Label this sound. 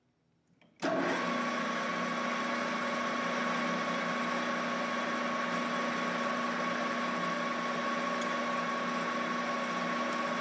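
lathe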